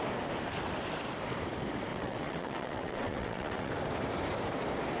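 Surf breaking and washing up over a stony beach, a steady rushing noise, with wind on the microphone.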